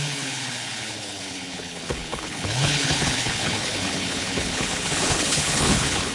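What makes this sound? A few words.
chainsaw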